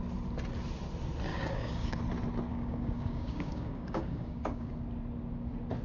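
Idling diesel coach engine: a steady low hum and rumble. A few sharp clicks fall in the second half.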